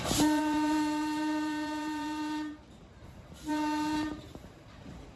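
Horn of a Kominato Railway diesel railcar sounding one long blast of about two seconds, then a short blast about a second later, over the running noise of the train.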